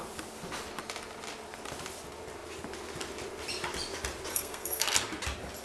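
Wheaten Terrier puppy moving and scrabbling about on a wooden floor close to the camera, with rustling and scattered clicks. The loudest rustle comes about four and a half seconds in.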